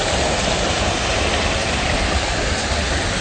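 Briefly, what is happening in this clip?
Steady rushing outdoor noise with a low rumble of wind on the microphone.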